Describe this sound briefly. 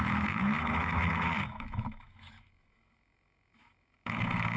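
Onboard sound of a radio-controlled Cub model airplane: engine and rushing air, loud. It comes in several stretches that cut off abruptly, with near silence between them.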